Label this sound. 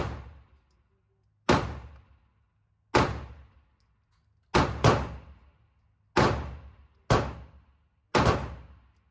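pistol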